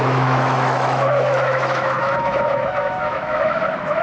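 GMC Hummer EV's tyres squealing on asphalt as the truck corners hard. It is a continuous screech whose pitch sags and then rises again near the end.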